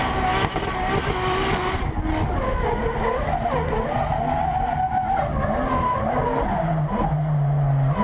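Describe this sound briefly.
In-cabin sound of an 800 hp Nissan S15 Silvia drift car being driven hard through a drift: the engine revs up and down again and again, with tyre squeal.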